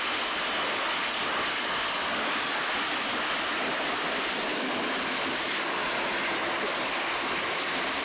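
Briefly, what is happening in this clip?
A steady, loud rushing noise with no breaks: wind and road noise of travel at speed.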